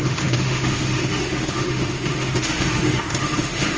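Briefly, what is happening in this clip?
A steady low motor hum runs throughout, with scattered light clicks and rattles from wires and pliers being handled in a metal light fixture.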